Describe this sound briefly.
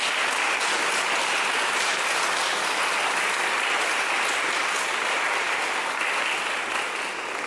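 Audience applauding after a solo piano piece.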